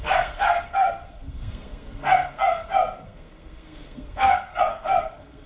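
A dog barking in runs of three quick barks, a run about every two seconds.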